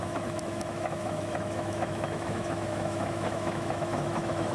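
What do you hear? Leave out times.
Komatsu crawler excavator's diesel engine running steadily, with a steady whine over its rumble, growing gradually louder.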